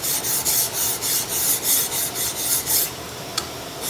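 An 8-inch steel file draw filing the flat of a steel flintlock rifle barrel, slid back and forth without lifting: quick rasping strokes, about three a second, taking off the milling marks. The strokes stop briefly about three seconds in, with a single click, then start again near the end.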